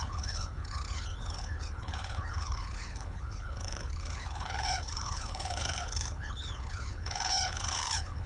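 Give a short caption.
A flock of sandhill cranes calling.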